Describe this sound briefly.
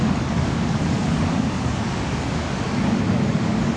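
Steady, deep rushing noise of the Mirage volcano attraction erupting, its gas flames and cascading water running without a break.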